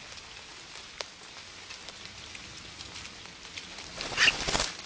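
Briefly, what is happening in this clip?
Steady rain falling, with common starlings giving short bursts of calls, about a dozen of them scattered irregularly through, louder than the rain.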